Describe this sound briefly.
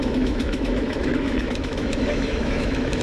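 Mountain bike rolling along a hardpacked dirt trail: a steady hum and rumble of the tyres on the dirt, with rattling from the bike.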